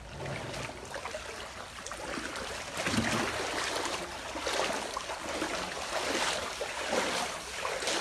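Shallow muddy floodwater sloshing and splashing in uneven surges about once a second, as someone wades through it. It grows louder about two and a half seconds in.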